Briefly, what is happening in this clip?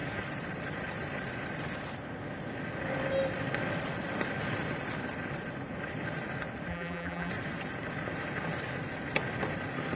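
Storm wind of about 40 mph blowing across the microphone over rough, breaking waves: a steady rushing noise with a few faint clicks.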